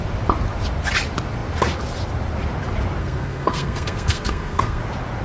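Tennis ball being hit and bouncing on a hard court: four sharp pops, the loudest about one and a half seconds in and again near the end.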